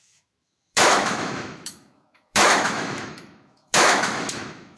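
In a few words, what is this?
pistol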